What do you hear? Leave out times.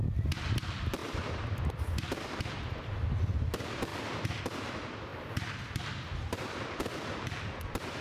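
Professional fireworks display fired from a single position: a rapid, continuous barrage of shots and bursts, deep thumps under crackling, with no real pause.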